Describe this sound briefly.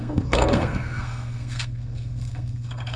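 Channel-lock pliers working a black iron gas pipe.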